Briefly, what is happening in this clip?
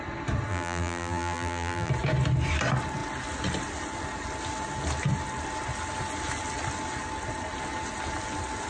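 Keema and karela simmering in a wok: a steady bubbling hiss.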